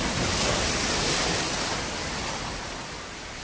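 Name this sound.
surf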